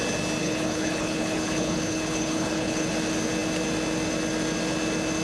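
Both Pratt & Whitney PT6A turboprop engines of a de Havilland Twin Otter running at idle just after start, heard inside the cockpit: a loud steady rush with a constant turbine whine. A lower steady hum sets in just after the start.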